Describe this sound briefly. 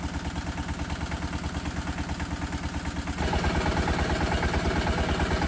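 A small stationary engine runs steadily, driving a corn puff extruder by belt as corn is fed in to make puffed corn sticks.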